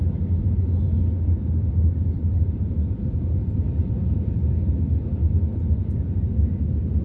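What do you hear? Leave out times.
Airbus A320neo engine and airflow noise heard inside the cabin while descending on approach: a steady low rumble with faint, even tones above it.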